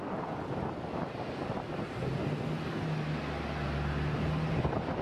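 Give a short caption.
Airbus A320 jet engines roaring steadily as the airliner rolls along the runway, mixed with wind buffeting the microphone.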